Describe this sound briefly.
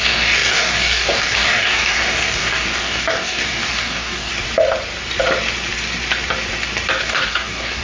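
Chopped onions sizzling in hot oil in a frying pan.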